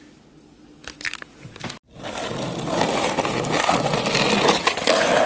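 Skateboard wheels rolling on a concrete sidewalk: a steady rolling noise that sets in suddenly about two seconds in and grows louder. Before it there is only faint room noise with a few light knocks.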